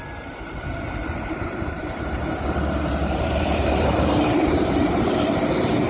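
Tram running along its street track, a low rumble and wheel hiss that grows louder as it approaches.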